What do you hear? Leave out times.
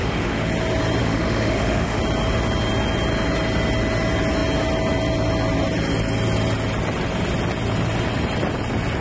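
Helicopter engine and rotor noise inside the cabin: a loud, steady drone.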